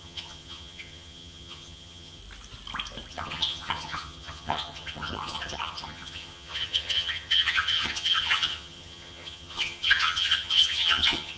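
Puppy lapping water from a ceramic bowl: quick wet clicks and splashes that come in bursts.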